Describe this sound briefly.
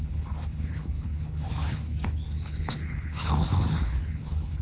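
A long-coat Chihuahua sniffing at a lettuce leaf held to its nose, in short irregular sniffs over a steady low hum.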